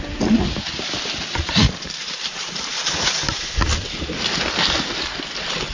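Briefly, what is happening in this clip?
Goats browsing on freshly cut oak branches: leaves rustling and twigs clicking and cracking as they pull and chew.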